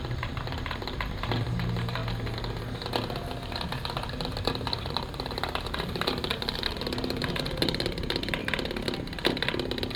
Paper Dome, Nantou County - Paper Dome
walking in the Paper Dome